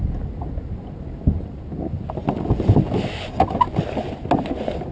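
Hobie Mirage pedal drive being handled in its kayak well: after a quiet low rumble of water on the hull, a run of sharp plastic-and-metal knocks and clicks starts about two seconds in as the drive is worked loose, with a short rush of water around three seconds.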